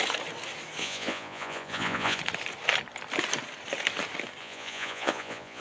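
Brown kraft packing paper crinkling and rustling as hands dig through a cardboard box to unpack it, in irregular runs of sharp crackles.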